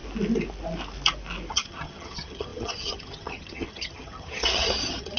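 Close-up mouth sounds of people eating a rice meal by hand: chewing, lip smacks and soft clicks, with a louder noisy smack about four and a half seconds in.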